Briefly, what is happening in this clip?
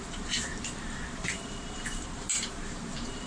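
Steel spoon clinking and scraping against stainless steel bowls and a plate as curry is served.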